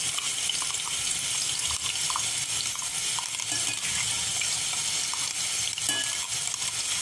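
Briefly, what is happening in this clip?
Wet ground coconut-and-coriander masala paste sizzling steadily in hot oil. A spoon scrapes and taps against the steel mixer jar, making scattered light clicks.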